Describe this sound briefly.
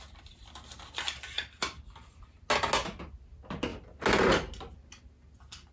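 Mechanical clicks and clunks of a Panasonic cassette boombox being worked by hand: the cassette door opened and shut, a tape handled and loaded, and the piano-key transport buttons pressed.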